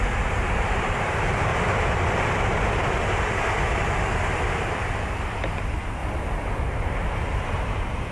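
Surf washing onto a beach: a wave swells up and slowly fades, over a steady low rumble of wind on the microphone.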